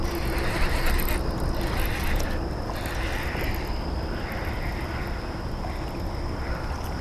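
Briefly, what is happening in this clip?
Baitcasting reel being cranked while a hooked fish is fought in.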